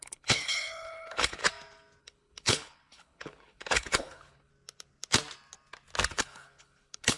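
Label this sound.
toy gun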